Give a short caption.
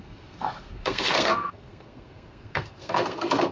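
Kitchen handling noises: several short bursts of clatter and scraping, as of baking tray, spoon and cookies being handled, with quiet gaps between.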